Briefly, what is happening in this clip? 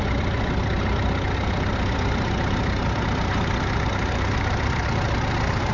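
Case 830 tractor engine running steadily.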